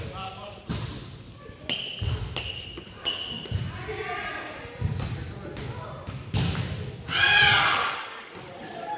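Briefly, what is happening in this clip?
Indoor volleyball play in a gym: several sharp smacks of hands and arms hitting the ball, short high squeaks of sneakers on the wooden floor, and players calling out, all echoing in the hall.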